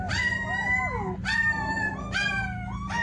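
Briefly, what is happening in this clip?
Young puppies howling and whining: a run of about eight high cries that swoop up and fall away, some of them overlapping.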